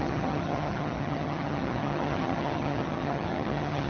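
Steady rushing noise of beach surf and wind on the microphone, even in level throughout, with a faint steady low hum under it.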